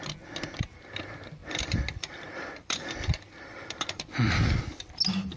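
L-shaped steel wheel brace turning wheel bolts into an alloy wheel hub by hand, with irregular metallic clicks and rattles of the socket on the bolt heads. The loudest clicks come about four and a half to five and a half seconds in.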